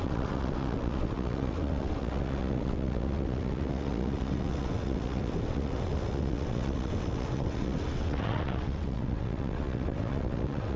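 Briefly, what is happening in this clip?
Motorcycle riding at speed, wind buffeting the helmet microphone over the steady note of the Honda CB750 Hornet's parallel-twin engine.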